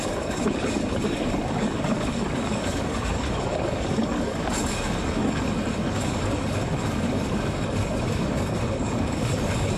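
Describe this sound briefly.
Narrow-gauge forest railway train running steadily along the line: a continuous rumble of wheels on rails, with an occasional faint click as the wheels cross the track.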